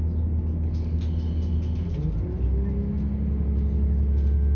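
British Rail Class 170 Turbostar's underfloor diesel engine heard from inside the carriage, a deep steady drone that rises in pitch about two seconds in and then grows louder as the engine takes power.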